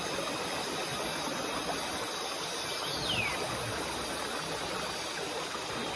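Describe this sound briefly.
Mountain stream flowing steadily.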